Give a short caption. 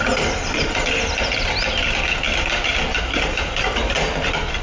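Wire whisk beating a thin binder-water glaze with colour concentrate in a plastic bucket: quick, irregular clicking and swishing of the wires against the bucket wall and through the liquid, over a low steady hum.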